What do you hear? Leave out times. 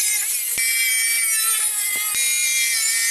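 Angle grinder with a thin cut-off disc slicing into stainless steel square tube.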